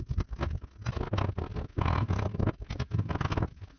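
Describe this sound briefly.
Wooden door frame and panel pieces being handled during a glue-up on a plywood workbench: a string of irregular knocks and wood-on-wood scrapes as the frame is stood up and laid flat.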